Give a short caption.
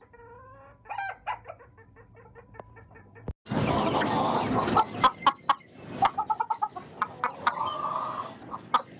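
Black crested fancy hen clucking in a run of short calls.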